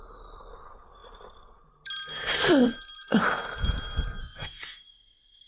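Mobile phone ringing with a high, bell-like ringtone that starts about two seconds in and keeps ringing.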